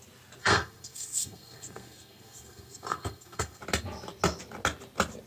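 Newspaper sheets crackling and rustling as they are handled and pressed flat against a wall, with one sharper crackle just under a second in, then a run of short, irregular crackles and taps.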